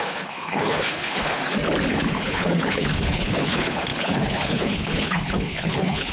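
Wooden paddles dipping and splashing in calm river water as a small rowed sampan moves along, with irregular small splashes and water lapping.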